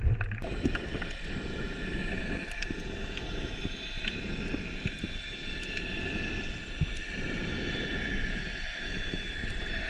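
Underwater ambience picked up by a camera in a waterproof housing: a steady rumble and hiss with scattered faint clicks. The hiss grows brighter about half a second in.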